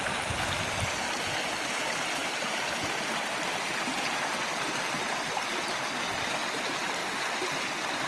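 Muddy floodwater from an overflowing creek rushing hard through a field, a steady strong flow. The sound breaks off abruptly near the end.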